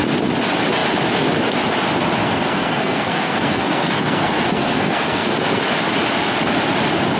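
Steady rushing noise of wind buffeting the microphone and river water, which cuts off suddenly near the end.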